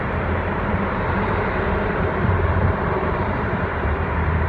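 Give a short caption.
Steady low engine drone under a broad, even rumble, from a small tanker ship passing on the river and city traffic along the waterfront.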